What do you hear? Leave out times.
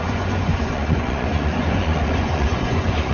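Passenger train running, heard from a coach window: a steady low rumble of wheels on the rails.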